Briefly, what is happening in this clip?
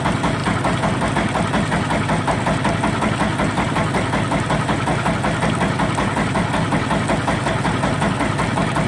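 A small river boat's engine running steadily under way, with a fast even beat of firing strokes.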